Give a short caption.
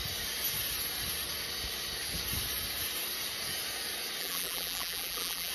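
Corded electric angle grinder with a sanding disc running steadily against the steel slider rail of a baler's plunger, its load shifting now and then as it is worked along the rail. It is buffing down a worn hump in the rail, which the owner takes for the cause of the sticking plunger.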